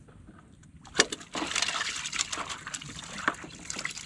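Water splashing and trickling close beside a wooden boat, as a person swims alongside and hands work in the water. It starts about a second in with a sharp knock, then carries on as a busy patter of small splashes and drips.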